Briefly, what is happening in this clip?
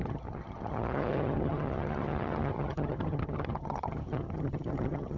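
Wind buffeting an action camera's microphone during a fast mountain bike descent, over the rumble of tyres on a rough dirt trail and the quick rattles and knocks of the bike over bumps.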